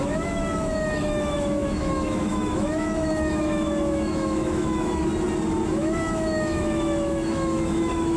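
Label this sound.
fire engine siren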